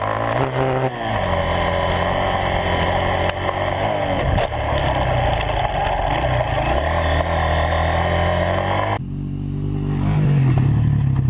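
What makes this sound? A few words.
dirt bike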